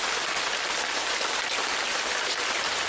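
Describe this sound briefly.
Steady rain falling: an even hiss with scattered sharper drop ticks.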